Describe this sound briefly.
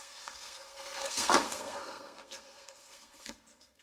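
Rustling and handling sounds of a person dressing: a track jacket brushing and objects being picked up, with a few sharp knocks.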